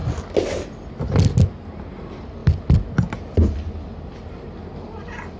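About six short, soft knocks and taps over a little more than three seconds, with a brief rustle among them.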